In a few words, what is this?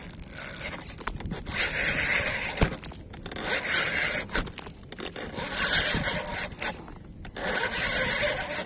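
fishing reel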